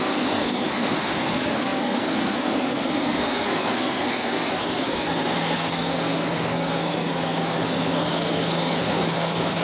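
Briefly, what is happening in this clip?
Air-fed automotive paint spray gun spraying the gray base colour.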